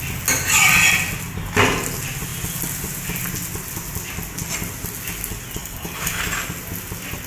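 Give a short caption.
A chapati roasting on a hot tava with a faint, steady sizzle, while a flat metal spatula presses and slides it against the pan, giving a few scrapes and taps.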